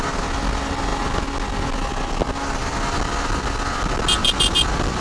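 Motorcycle running at steady road speed, heard from a helmet mic as a dense low rumble of engine and wind. A little over four seconds in, four quick high-pitched beeps cut through.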